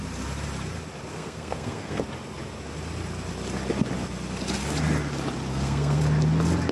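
Ford Bronco's engine pulling slowly under load while rock crawling in four-wheel drive, getting louder from about four seconds in, with occasional sharp knocks from the truck working over the boulders.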